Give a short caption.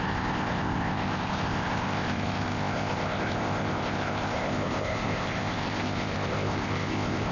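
MQ-8B Fire Scout unmanned helicopter hovering: steady rotor and turboshaft engine noise with a low hum under a broad rush.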